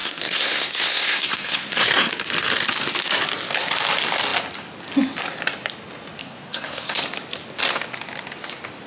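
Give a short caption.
Breath blown through a straw into foil balloons: long, breathy hisses as they fill, with crinkling of the foil between blows.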